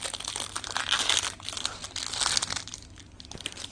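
Foil trading-card pack wrapper being opened by hand, crinkling and crackling, with the rustle thinning out near the end.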